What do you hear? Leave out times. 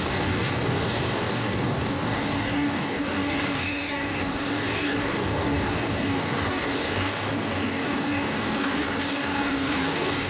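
Union Pacific double-stack intermodal freight train rolling past at close range: a steady, loud rumble of steel wheels on rail as the container-laden well cars go by, with a low hum and thin high squealing tones from the wheels coming and going.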